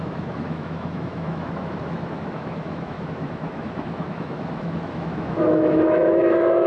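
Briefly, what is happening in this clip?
Steam locomotive working hard.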